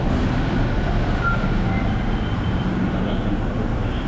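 Steady car engine and road noise heard from inside the cabin as the car moves slowly.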